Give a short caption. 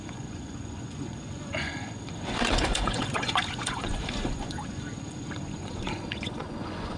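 A steady high-pitched insect drone that drops out for a while and comes back.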